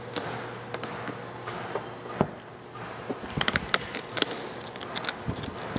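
Vinyl wrap film crackling and clicking as it is stretched and pressed by hand over a car's body panel, with scattered snaps and a quick cluster of crackles about three and a half seconds in. A faint steady hum runs underneath.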